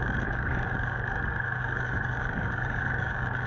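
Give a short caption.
Steady drone of a motorbike being ridden along a road.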